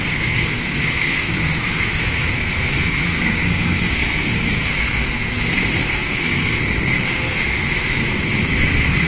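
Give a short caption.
Steady chorus of night insects such as crickets, a constant high trill with a faint pulsing above it, over a low steady hiss.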